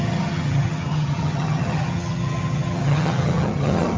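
Monster truck engine running loud at a steady pitch, then revving up and back down twice in quick succession about two and a half seconds in.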